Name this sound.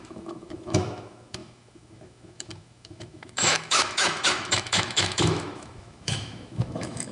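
drill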